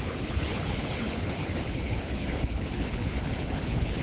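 Hurricane wind and heavy rain: a loud, steady rush of noise, with gusts buffeting the microphone in an uneven low rumble.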